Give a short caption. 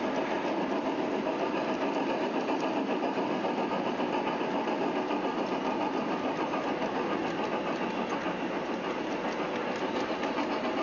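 G-scale model steam locomotive running steadily, with the chuffing sound of a steam engine and its wheels rolling on the track.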